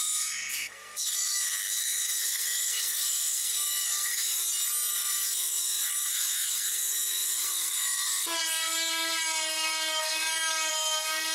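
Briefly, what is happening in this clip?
Benchtop table saw running and cutting through wood, a dense, loud whir.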